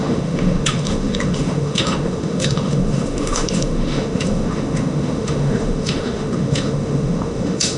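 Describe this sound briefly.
A person chewing and biting into a fried catfish sandwich.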